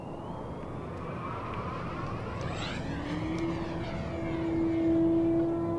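Tower Hobbies ASW 28 2.0 m RC sailplane flying past: a rush of air that swells and fades, with a steady whine that rises a couple of seconds in, holds, and drops away near the end.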